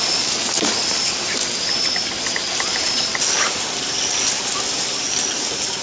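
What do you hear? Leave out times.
Sharp clicks and knocks from the lashed bamboo platform as a barefoot climber shifts his weight on it.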